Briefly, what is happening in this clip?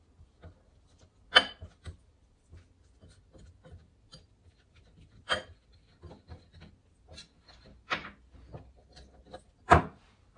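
Wire whisk stirring a thick cornstarch paste in a glass bowl: soft scraping, broken by scattered sharp clinks of metal and glass against the bowl.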